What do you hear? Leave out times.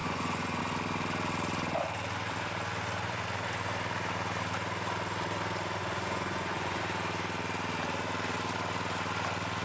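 Small single-cylinder petrol engine of a walk-behind garden cultivator running steadily while its tines till the soil.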